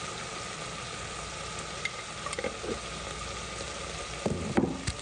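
Oil with tomato paste, ginger-garlic paste and ground spices sizzling steadily in a stainless steel pot, with a few light knocks near the end.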